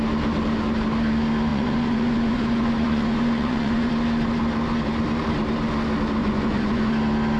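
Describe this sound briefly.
1989 Kawasaki B1's two-stroke engine running at a steady cruising speed on the move, with wind and road noise underneath.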